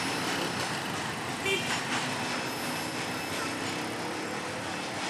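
Freight train rolling away along the track, a steady noise of wheels on rails that slowly eases off. A brief high chirp comes about one and a half seconds in.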